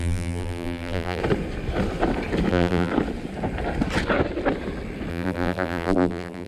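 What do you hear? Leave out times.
Norco Sight full-suspension mountain bike descending a steep dirt trail at speed: a continuous rough rumble of tyres over dirt, leaf litter and roots, with bike rattle, a few sharp knocks, and wind buffeting the microphone.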